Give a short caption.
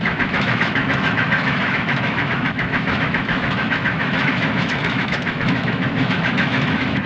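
Moving train: a steady running rumble with the wheels clattering over the rails.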